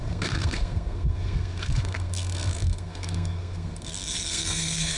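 Ice-fishing reel mechanism clicking and ratcheting as the line is worked, with several sharp clicks in the first three seconds. A steady hiss starts about four seconds in.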